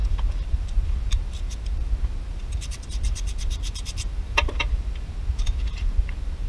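Hand ratchet clicking as 10 mm bolts are backed out of an engine's front oil pump housing: a few single clicks, then a quick, even run of clicks lasting about a second and a half, followed by two sharp metal clinks.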